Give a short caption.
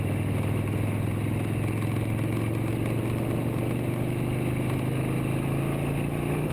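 Motorcycle engine running at road speed, heard from the moving bike.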